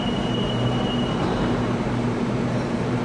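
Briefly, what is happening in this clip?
Train running on rails with a steady rumble and a whine that slowly rises in pitch as it gathers speed.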